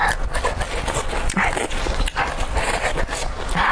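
Close-miked wet chewing of raw garlic, with many small mouth clicks. Four short, breathy bursts of air come through the chewing, near the start, about one and a half seconds in, about three seconds in and near the end.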